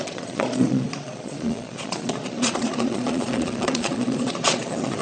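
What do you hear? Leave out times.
Clear plastic wrap on a cardboard parcel crinkling and tearing as it is cut and pulled off, with many small clicks and rustles over a faint steady hum.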